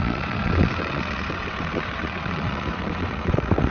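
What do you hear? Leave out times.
Farmtrac 60 tractor's diesel engine running steadily while pulling a harrow, with a few sharp knocks along the way.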